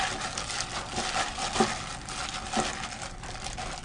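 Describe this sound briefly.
Bulgogi beef being mixed with a fork in a stainless steel bowl.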